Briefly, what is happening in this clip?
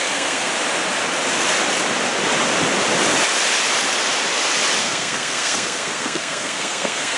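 Heavy typhoon-driven surf breaking and washing in whitewater over rocks below a cliff, a steady rush that swells louder as bigger waves break, with wind buffeting the microphone.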